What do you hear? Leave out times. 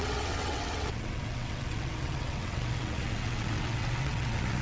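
D20P bulldozer's diesel engine running steadily under work, a deep engine drone with a steady low hum.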